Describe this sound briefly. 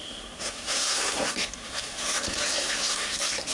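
Rustling and scraping of laptop packing: black foam end-caps being pulled off a laptop wrapped in a white foam sheet, in an open cardboard box.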